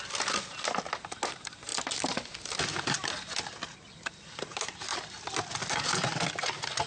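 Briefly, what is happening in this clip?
Thin plastic soda bottle crackling and crinkling as it is cut with a utility knife and scissors and squeezed in the hands: a dense run of irregular sharp clicks and scrapes.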